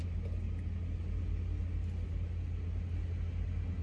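Steady low rumble of a car, heard from inside its cabin.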